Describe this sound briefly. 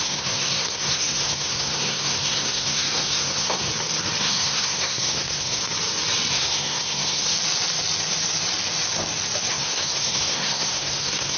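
Diced lean pork sizzling steadily as it fries in oil in a nonstick pan, with a few scrapes and taps of a wooden spatula stirring it.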